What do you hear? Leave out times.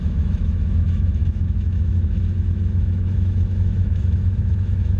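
BMW R1200GS flat-twin boxer engine running under way, its note rising and falling gradually with the throttle, over steady wind and road noise.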